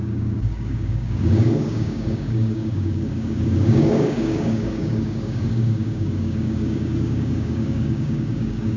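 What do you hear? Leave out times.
Ford Mustang GT's 4.6 L two-valve V8 with long tube headers idling, blipped several times with light revs that rise and fall quickly in pitch. The revs bring a faint turbo-like sound from the headers.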